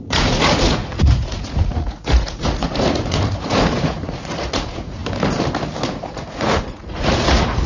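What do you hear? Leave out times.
Rustling and crinkling as a cloth-wrapped bundle is handled and unwrapped, in irregular bursts.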